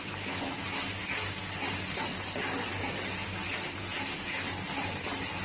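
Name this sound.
stirring spatula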